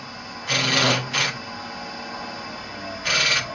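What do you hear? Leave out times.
Hollowing cutter scraping into a horse chestnut hollow form spinning on a wood lathe, in repeated short bursts of cutting.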